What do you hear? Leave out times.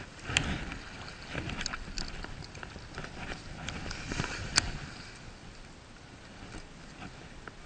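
Wind buffeting the microphone in uneven low rumbles, with the rustle of a jacket sleeve and a few sharp clicks as hands handle a caught skate on the sand.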